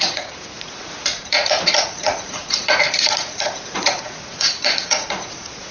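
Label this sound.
wrench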